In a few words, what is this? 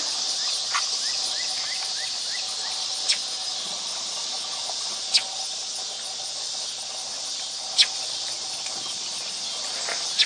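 insects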